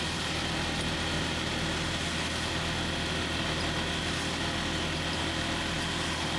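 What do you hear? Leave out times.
A vehicle's engine running steadily with a constant low drone, heard from inside the vehicle, over an even hiss of rain and wet road.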